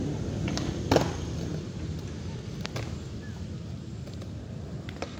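Skateboards clacking on concrete: a few sharp clacks of boards striking the ground, the loudest about a second in and near the end.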